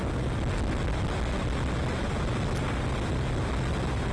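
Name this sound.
vehicle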